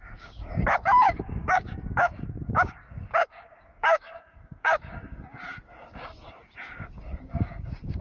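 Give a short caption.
Young German shepherd barking in a rapid, excited series of high, sharp barks, with a steady whine between them.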